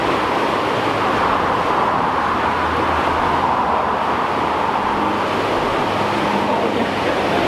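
Steady rush of turbulent canal water churning and foaming under a bridge.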